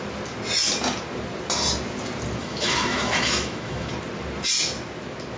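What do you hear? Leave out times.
Metal slotted spoon clinking and scraping against a wok as fried kofta are lifted out of the hot oil. There are about half a dozen separate knocks and scrapes.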